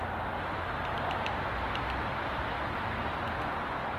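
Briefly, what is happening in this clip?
Steady ambient rumble of distant traffic, a low hum under an even hiss, with a few faint short high peeps over it.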